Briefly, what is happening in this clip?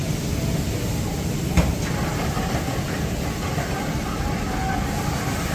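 Busy kitchen work at a naan station: a rolling pin and hands working dough on a stainless-steel counter, giving runs of sharp clicks and knocks over a steady low hum.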